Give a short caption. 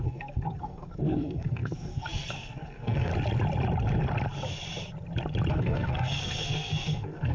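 Scuba regulator breathing heard underwater.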